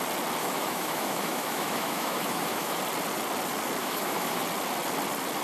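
A steady, even rushing noise with no tune and no clear pitch, starting suddenly out of silence: the sound laid under the channel's intro card.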